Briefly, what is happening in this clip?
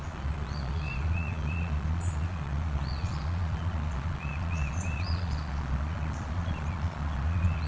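Songbirds calling over the steady rush of flowing creek water.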